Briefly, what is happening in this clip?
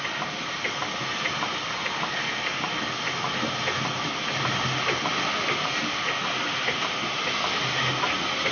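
Sawmill band saw running steadily with a high whine, with workers' voices over it.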